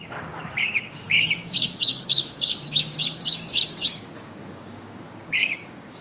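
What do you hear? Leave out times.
Chalk-browed mockingbird singing.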